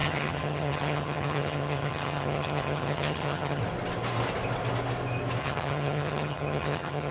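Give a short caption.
An old farm tractor being tow-started on a chain: its engine is turning over and firing as it rolls, with a steady mechanical clatter and rattling.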